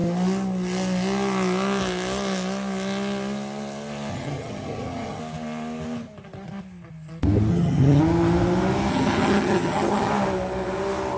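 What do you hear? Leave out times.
Mud bog race truck's engine.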